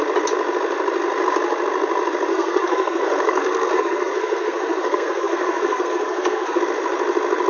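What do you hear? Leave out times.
Diesel engine of a JCB 3DX backhoe loader running steadily under working load as the backhoe digs soil and swings it over to a tractor trolley.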